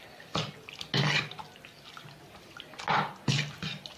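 Spoon stirring raw chicken through a thick yogurt marinade in a bowl: a few irregular wet squelches and scrapes, the loudest a little after three seconds in.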